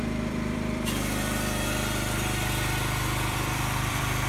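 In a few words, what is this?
small engine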